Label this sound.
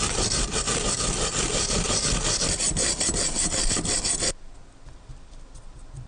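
wire brush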